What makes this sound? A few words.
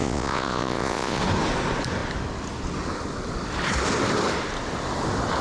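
ocean waves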